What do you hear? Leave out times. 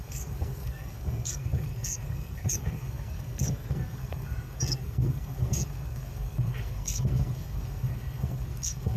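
Common kingfisher nestlings squeaking in the nest burrow.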